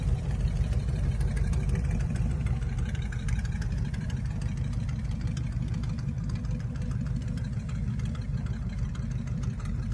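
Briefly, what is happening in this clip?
Flathead V8 in a hot-rodded 1922 Ford Model T roadster, idling steadily, its sound sitting mostly low.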